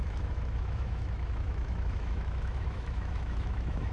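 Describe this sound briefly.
A 1954 Ferguson TEF20's 2.1-litre four-cylinder diesel engine running steadily and loudly.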